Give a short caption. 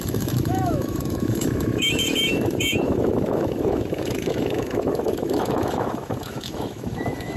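Dirt bike engines running, heard from a distance, with indistinct voices close by.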